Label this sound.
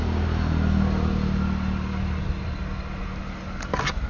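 vehicle engine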